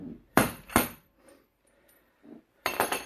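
Steel coil-spring compressor clanking as it is taken off a strut's spring by hand: two sharp metal clanks about half a second in, then a short rattling clatter near the end.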